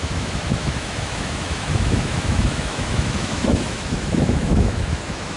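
Tall waterfall plunging over rock into a pool: a loud, steady rush of falling water. There are a few short low bumps on the microphone about three and a half to four and a half seconds in.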